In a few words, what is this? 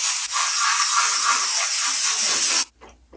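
water tap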